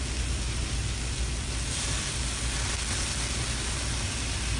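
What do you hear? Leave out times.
Skirt steak sizzling on a stainless steel teppanyaki griddle.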